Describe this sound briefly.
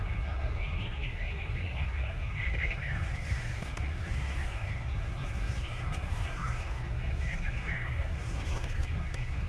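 Bulbuls calling.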